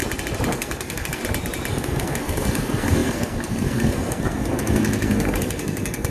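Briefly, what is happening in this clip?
Motorcycle ridden slowly through traffic: its engine running steadily with wind and road noise.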